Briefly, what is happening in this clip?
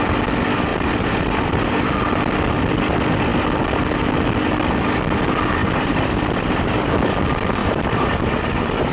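Open dune buggy's engine running steadily while driving along a gravel road, heard from on board with a constant rush of tyre and wind noise.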